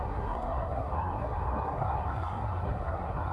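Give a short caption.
Dry reeds rustling and crackling as they are pushed and handled, over a steady low rumble.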